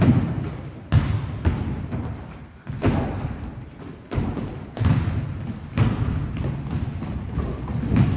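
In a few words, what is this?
basketball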